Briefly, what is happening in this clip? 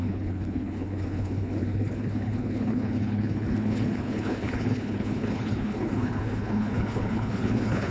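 Outboard motor of a fishing boat running steadily out on the river, a continuous engine drone.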